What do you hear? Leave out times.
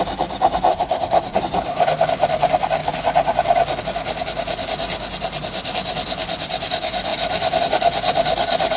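Graphite pencil shading on cold-pressed (not hot-pressed) watercolour paper: quick, continuous back-and-forth scratching strokes.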